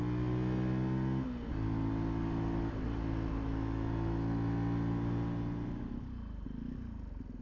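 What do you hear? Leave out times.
2022 Benelli TNT 125's air-cooled 125cc single-cylinder engine through its stock Euro5 exhaust, pulling up through the gears: the note rises and drops sharply at each shift.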